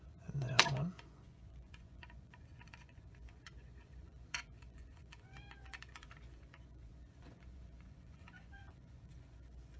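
Light clicks and taps of steel tweezers on small plastic model parts, the loudest a sharp click about half a second in. A short, arching pitched call sounds once about five and a half seconds in.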